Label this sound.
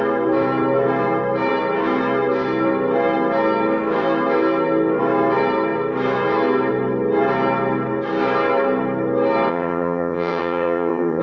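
church bells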